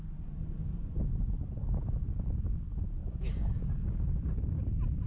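Wind buffeting a camera microphone during parasail flight: a steady low rumble, with a brief higher-pitched sound about three seconds in.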